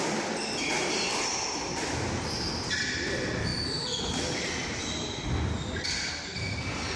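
Squash rally: the ball is struck by rackets and smacks off the court walls in irregular sharp cracks, while rubber-soled shoes squeak in short high chirps on the wooden floor.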